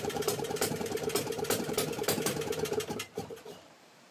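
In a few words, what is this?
stationary engine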